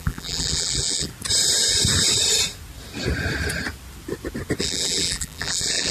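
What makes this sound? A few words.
pen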